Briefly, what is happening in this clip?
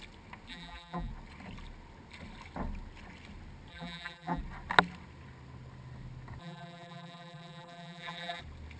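Kayak paddling on calm water: the paddle blades dipping and splashing.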